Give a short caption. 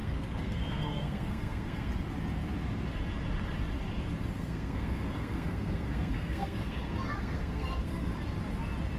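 Cabin noise of a Boeing 777-300ER taxiing after landing: a steady low rumble from the engines at idle and the wheels rolling, with faint passenger voices in the background.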